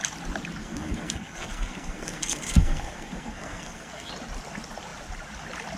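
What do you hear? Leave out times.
Small creek running steadily over rocks.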